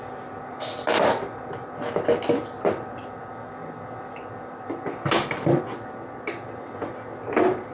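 A few sharp knocks and clatters of things being handled, the loudest about a second in and the others in small clusters later, over a faint steady hum.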